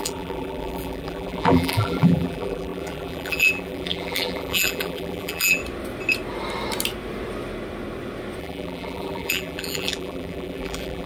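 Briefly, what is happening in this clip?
Irregular light clicks and clinks of small parts being handled: a metal mount adapter and spacer rings for a clip-on night-vision unit being tried on a rifle scope.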